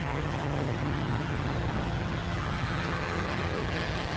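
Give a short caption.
Street traffic and road noise heard from a moving bicycle, steady throughout, under a low rumble of wind on the microphone.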